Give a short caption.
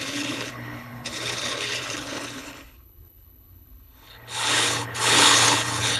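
Wood lathe spinning a hardwood mallet handle while a hand-held turning tool cuts it: a steady motor hum under rough scraping cuts and quick chattering ticks.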